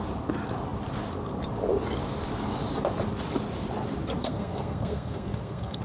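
Metal tongs clicking sharply against a wire grill grate a few times over a steady low background hiss; the clicks are brief and well spaced.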